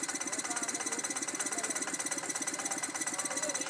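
Two-wheel walking tractor's engine idling with a steady, fast chugging of about ten beats a second.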